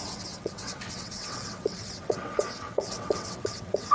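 Dry-erase marker writing on a whiteboard: a run of short, faint squeaks and taps as the strokes are made, coming more often in the second half.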